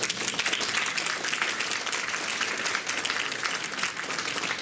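Audience applauding: steady, dense clapping from many people that starts at once.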